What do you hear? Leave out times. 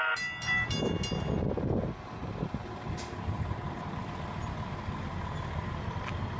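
A multi-chime horn, most likely the approaching hi-rail work truck's, sounds for a grade crossing: one long blast.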